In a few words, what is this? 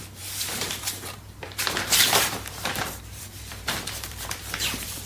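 softbox fabric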